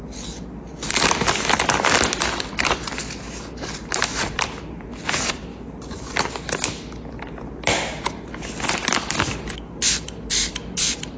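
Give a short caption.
Nail file rubbing across fingernails in quick, faint strokes.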